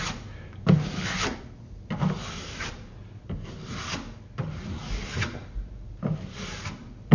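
Metal drywall taping knife scraping and smoothing joint compound on the wall, in a series of short strokes roughly one a second.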